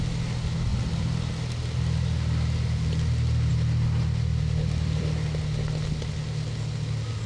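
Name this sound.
wind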